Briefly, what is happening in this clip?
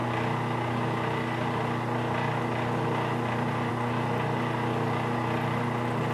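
Metal lathe running at its slowest spindle speed, a steady motor and gear hum, while a 5/16-24 spiral point tap in a tailstock drill chuck feeds itself into a blind hole.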